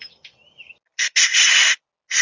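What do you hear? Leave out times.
Compressed-air blow gun blasting out the emptied valve chambers of a brass triplex pressure-washer pump manifold, clearing debris. It comes as six separate hissing bursts.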